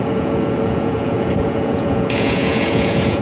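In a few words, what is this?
arc welder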